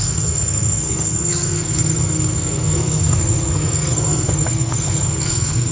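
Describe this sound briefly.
Outdoor background: a steady high-pitched insect drone over a constant low rumble, with a few faint clicks scattered through.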